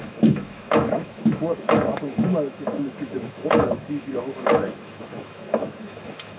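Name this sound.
bottle handling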